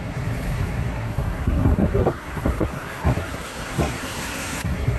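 Steady road and engine rumble of a moving car heard from inside the cabin, with a few short louder knocks in the middle.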